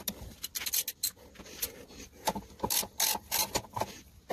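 A charging-coil wire and fingers rubbing and scraping against the engine case as the wire is fed through a tight gap on a small engine: a run of short, irregular rasps, loudest about three seconds in.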